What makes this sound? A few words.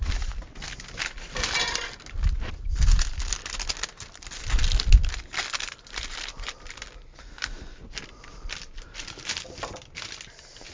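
paper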